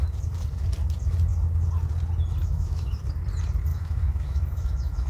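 Hooves of a ridden horse falling on the arena surface, under a steady low rumble that is the loudest sound.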